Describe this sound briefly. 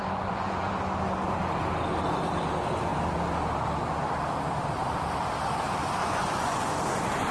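Twin-engine business jet's rear-mounted turbofans at takeoff thrust during the takeoff roll and liftoff.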